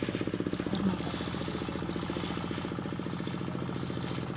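Motorboat engine running steadily with a rapid, even beat.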